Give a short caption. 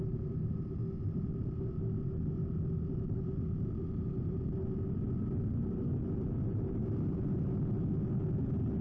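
Motorcycle engine running under load at a fairly steady pitch at around 90–100 km/h, mixed with the rush of wind over a handlebar-mounted camera microphone.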